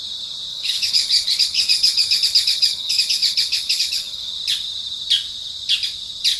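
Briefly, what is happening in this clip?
Steady high-pitched insect trill, with birds calling over it.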